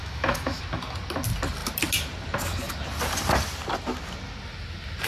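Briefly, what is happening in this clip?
Pages of a paper magazine being handled: scattered light clicks and taps.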